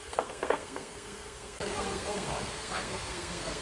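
A few sharp metallic clinks from a steel rail and its bolted clamp being worked by hand, as from metal knocking on metal. A little under two seconds in the level jumps suddenly to indistinct voices over steady background noise.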